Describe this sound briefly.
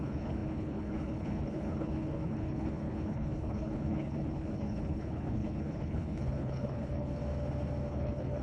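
Steady low engine rumble of a vehicle.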